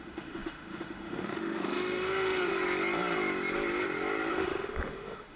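Dirt bike engine revving up and pulling with a wavering pitch, then easing off about five seconds in. A short sharp knock is heard near the end.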